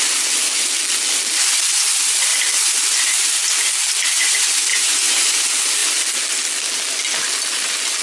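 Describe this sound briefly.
Chow mein noodles, bean sprouts and green onions sizzling in hot oil in a nonstick wok while wooden chopsticks toss them.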